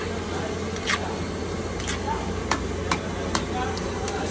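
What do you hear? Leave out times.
A cooking utensil knocking against a metal pot: about ten sharp clicks at uneven intervals, over a steady low hum and background noise.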